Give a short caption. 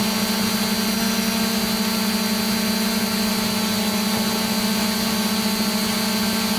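A drone's electric motors and propellers whine steadily, heard from the camera mounted on the drone itself.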